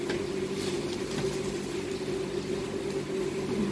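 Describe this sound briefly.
Steady low electrical hum.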